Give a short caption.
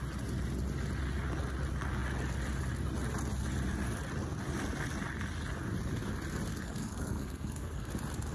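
Pickup truck driving slowly: its engine runs with a steady low hum, under tyre and wind noise buffeting the microphone.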